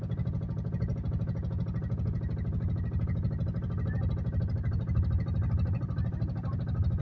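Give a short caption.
Engine of a motorized bangka (outrigger passenger boat) running at a steady, fast chug.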